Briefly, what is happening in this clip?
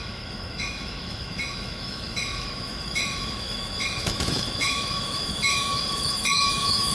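Commuter train locomotive sounding its multi-note air horn in four blasts, long, long, very short, long, the standard warning pattern for a grade crossing, as it approaches the station.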